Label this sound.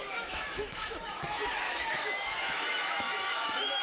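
crowd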